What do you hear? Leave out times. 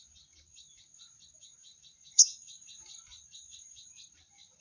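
Steady high-pitched insect drone with a fast pulsing cricket-like trill that stops and starts.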